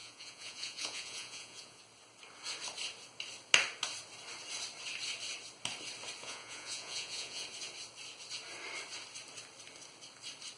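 Hand smearing thick shaving soap lather over the cheeks and chin: faint, wet squishing and crackling, with a sharper click about three and a half seconds in.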